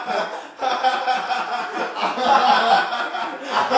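Two men laughing hard and loudly together, with short breaks for breath about a second in and near the end.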